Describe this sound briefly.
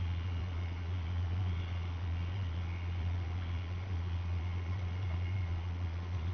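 Steady low hum with a faint hiss from the recording microphone, and a few faint double clicks of a computer mouse.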